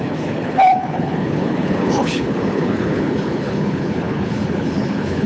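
Electric-hauled passenger train passing through a station, with one short horn toot about a second in, then the steady rumble of the coaches rolling past.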